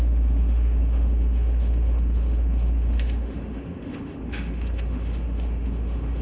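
Small clicks and rubbing of a plastic Transformers figure's joints and panels as its parts are moved by hand, over a steady low hum that drops about three and a half seconds in.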